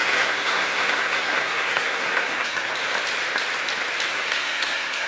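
Large audience applauding steadily, dense clapping that slowly fades toward the end.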